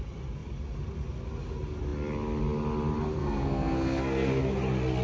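A motor vehicle's engine passing on the road, growing louder from about two seconds in, its note dropping in pitch midway as it goes by, then fading out near the end, over a steady low engine rumble.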